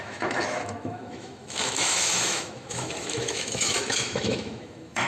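Hand tools and packaging being handled and set down: light clinks and clicks of metal and plastic, with a brief rustle about two seconds in and a sharper click near the end.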